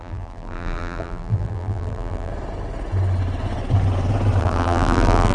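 Motorcycle engine running, growing louder from about three seconds in.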